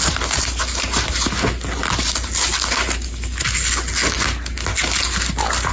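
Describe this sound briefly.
Dog rain boots being handled and worked onto a dog's paw: irregular rustling, scuffing and small clicks of the boot and its strap.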